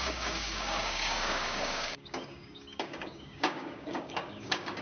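Pressure washer spraying a plastic mower hood: a loud, steady hiss of water over a low motor hum, which cuts off abruptly about two seconds in. After it come a few sharp clicks and knocks as the plastic hood is handled, with birds chirping faintly.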